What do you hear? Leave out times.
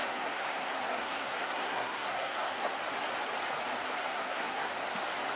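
Shallow stream flowing steadily over rocks.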